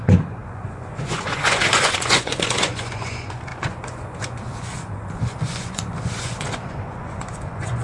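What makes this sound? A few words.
spray can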